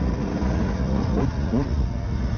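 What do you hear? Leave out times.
Yamaha YZ125's two-stroke single-cylinder engine under way, revving up and falling back again and again.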